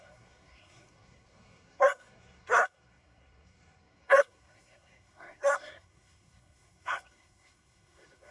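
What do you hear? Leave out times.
Rough Collie barking close by.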